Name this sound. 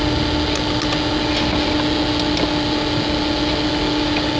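computer keyboard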